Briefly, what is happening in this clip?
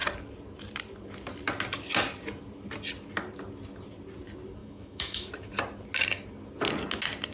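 Plastic LEGO bricks and plates clicking as they are pressed together and handled, in irregular sharp clicks and small rattles with pauses between them.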